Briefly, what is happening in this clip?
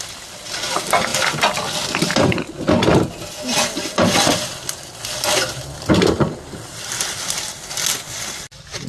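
Dry, dead vines and brush rustling and crackling as they are pulled apart and dragged away by hand, with sharp twig snaps here and there.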